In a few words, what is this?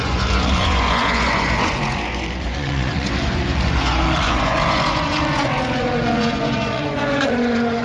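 race car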